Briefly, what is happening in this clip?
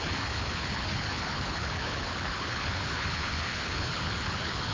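Aerojet Rocketdyne RS-25 liquid hydrogen–liquid oxygen rocket engine firing steadily in a static hot-fire test: a loud, continuous, even noise with a faint steady high tone over it.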